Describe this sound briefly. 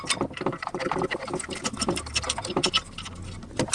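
Irregular metallic clicks and clinks as a 4Runner front wheel hub and its bolts and nuts are fitted by hand into a laser-cut steel spindle on a steel workbench.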